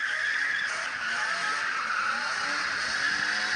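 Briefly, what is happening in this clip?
BMW E34 535i drifting: the rear tyres squeal without a break, the squeal wavering in pitch, over its M30 straight-six held at high revs.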